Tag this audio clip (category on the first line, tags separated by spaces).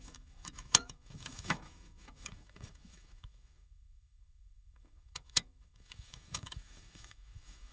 Sound effects > Vehicles
115 2003 2003-model 2025 A2WS August Ford Ford-Transit France FR-AV2 Mono Old Single-mic-mono SM57 T350 Tascam Van Vehicle